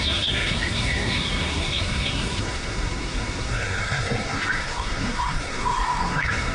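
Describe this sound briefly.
Scattered high, bird-like chirps and short whistled calls over a faint outdoor background, with a few longer, steadier whistles.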